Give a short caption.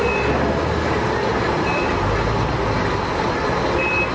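Diesel engines of heavy earthmoving machines running steadily as a wheel loader pushes against an overturned articulated dump truck.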